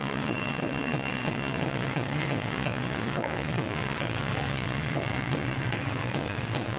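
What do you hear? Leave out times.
Busy market street traffic noise, a motor vehicle engine running steadily under it.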